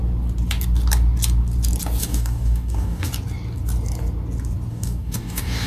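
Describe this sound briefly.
Sheet of origami paper handled and creased by hand.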